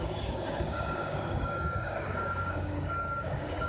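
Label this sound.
reversing alarm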